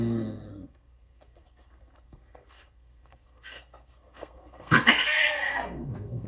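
Tortoiseshell Persian queen's low, drawn-out mating yowl, trailing off about half a second in. Around four and a half seconds in comes a sudden loud cry that rises and falls in pitch and fades over about a second, as the pair separate and she turns on the tom: the queen's typical outburst at the end of mating.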